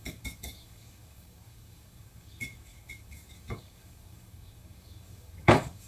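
Light clicks and clinks of glassware, a plate and utensils being handled on a kitchen counter: a few soft taps, then one sharper knock about five and a half seconds in.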